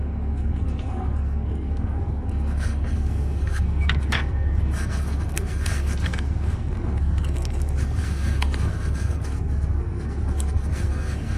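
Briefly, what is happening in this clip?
Steady low rumble.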